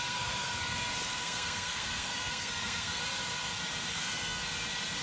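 Feima Robotics J.ME quadcopter's propellers whining steadily in flight, several held tones that drift slightly in pitch, over a low rumble.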